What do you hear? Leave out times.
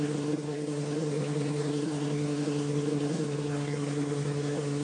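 Motorboat engine running steadily at towing speed while pulling an inflatable tube, under a steady rush of noise.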